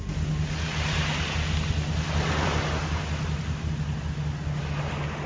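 Boat at sea: a steady low engine hum under rushing water and wind noise, with the water swelling louder a couple of times.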